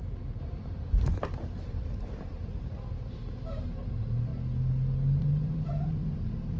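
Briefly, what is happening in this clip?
School buses running and pulling away close past a car, a low engine rumble heard from inside the car.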